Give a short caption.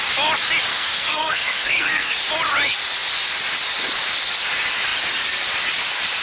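Ford Escort Mk II rally car's Pinto four-cylinder engine heard from inside the cabin under hard acceleration. The revs rise sharply again and again through gear changes over a steady hiss of road and wind noise.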